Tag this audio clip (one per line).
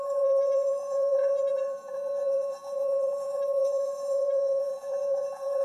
Buddhist
bell
bowl
Singing-bowl
Singing
Meditation